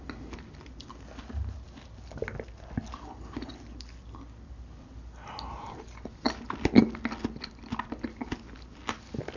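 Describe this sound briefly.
Close-miked eating sounds of whipped cream and strawberries: wet chewing, lip smacks and many sharp mouth clicks.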